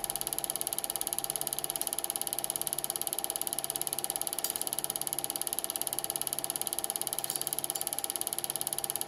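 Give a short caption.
8mm film projector running.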